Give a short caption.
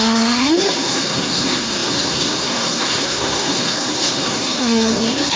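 Steady background hiss.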